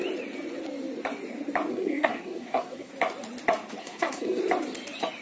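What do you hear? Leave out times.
Domestic pigeons cooing: several low, wavering coos overlap throughout.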